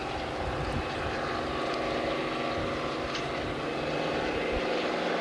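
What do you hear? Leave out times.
Class 55 Deltic diesel locomotive pulling a train under power, its Napier Deltic two-stroke engines making a steady, multi-toned engine sound that grows louder as it approaches.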